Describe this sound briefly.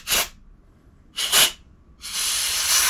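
Can of compressed air blowing out a rifle part: about a dozen short hissing blasts in quick groups of three or four.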